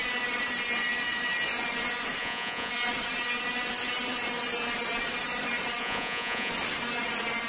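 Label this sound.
angle grinder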